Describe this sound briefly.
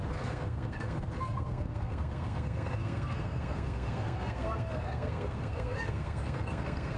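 Steady low rumble of wind and road noise from travelling along a street, with a few faint wavering tones above it.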